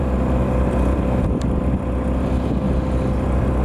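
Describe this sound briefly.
Small boat's motor running steadily at a constant speed, with wind buffeting the microphone.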